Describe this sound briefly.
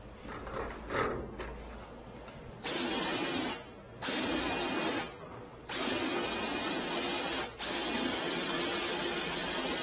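Drill-driven flexible shaft drain cleaner spinning its cable inside a drain pipe, run in stretches with the trigger released and pressed again many times. The pipe vibrates as the spinning shaft breaks up hardened grease.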